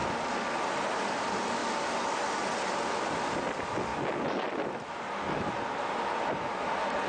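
Icebreaker under way through broken pack ice: a steady rush of slabs grinding and scraping along the hull, over a faint steady hum from the ship's machinery, with wind on the microphone. The noise turns rougher and more irregular around the middle.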